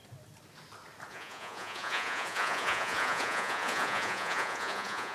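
Audience applauding, building up about a second in and fading away near the end.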